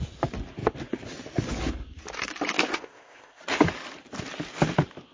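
Cardboard boxes and black plastic bin bags being rummaged through by hand: irregular crinkling and rustling with sharp little knocks.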